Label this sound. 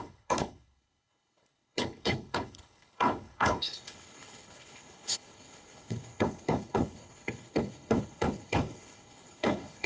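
hammer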